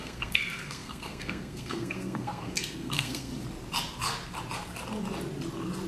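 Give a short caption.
A person chewing a crisp bear-shaped biscuit close to the microphone: many quick, uneven crunches and wet mouth sounds.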